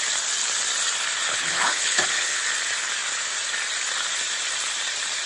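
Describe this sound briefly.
Pieces of beef chuck searing in very hot oil in a casserole pot: a steady sizzle, loud because the oil is hot enough to brown the meat rather than let it stew in its own water.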